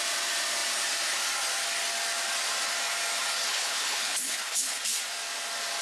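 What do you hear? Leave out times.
Deerma DX700 handheld stick vacuum cleaner's 600-watt motor running steadily, a loud rush of air with a steady whine; the strong suction and exhaust airflow are its normal running state.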